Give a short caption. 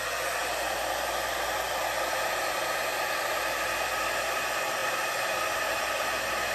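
Handheld hair dryer running steadily, its airflow blowing wet acrylic paint across a canvas to spread it into a bloom.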